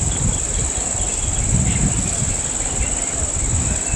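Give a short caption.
Outdoor wild ambience: a steady high-pitched insect drone with birds calling in short repeated notes, over a low rumble.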